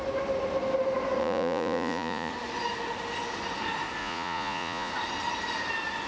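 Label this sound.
train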